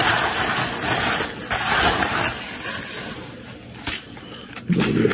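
Rustling of paper packaging as trading cards are handled and unwrapped, with a few sharp clicks from about four seconds in.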